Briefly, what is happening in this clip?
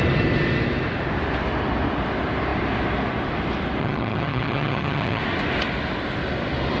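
Airbus A320 jet engines at taxi thrust: a steady high whine over a low hum.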